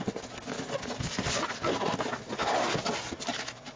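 Cardboard packaging and paper leaflets being handled as a Corsair H100 liquid CPU cooler is unboxed: scattered rustles, scrapes and light knocks.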